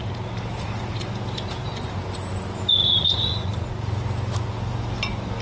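A short, high bird chirp about two and a half seconds in, over a faint steady low hum.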